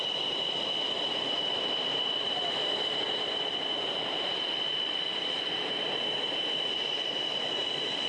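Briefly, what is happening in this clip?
MiG-29's twin Klimov RD-33 turbofans at low taxi power: a steady high-pitched turbine whine over a jet rush.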